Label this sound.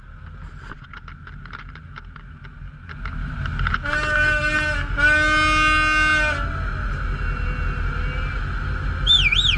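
boat horn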